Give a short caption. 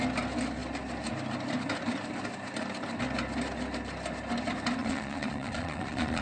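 A 1.5 HP heavy-duty electric chaff cutter running steadily, its flywheel blades chopping Super Napier grass stalks as they are fed into the chute, with a fast, even mechanical chatter.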